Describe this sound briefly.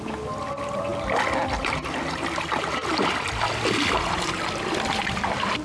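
Water splashing and trickling as sambar deer move in a pond.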